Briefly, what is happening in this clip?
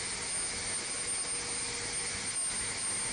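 Detroit Diesel Series 60 turbocharged inline-six diesel running at full throttle under steady dynamometer load at about 2,000 rpm. It is loud and unchanging, with a steady high whine over the engine noise.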